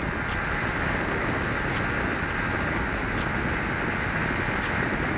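Steady loud rush of wind and road noise on the microphone of a Yamaha MT15 motorcycle at riding speed, with no clear engine note standing out.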